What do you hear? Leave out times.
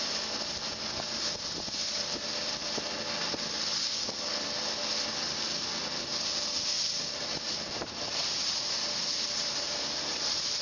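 A 44 ft motor lifeboat's diesel engines running steadily under way, under the rush of the bow wave and spray along the hull, with wind buffeting the microphone.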